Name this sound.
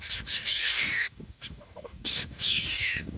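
gull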